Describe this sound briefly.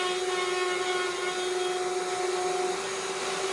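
Table-mounted wood router running with a steady whine while a plywood disc is turned against the bit, trimming its edge round; a shop vacuum draws the dust away through the fence hose.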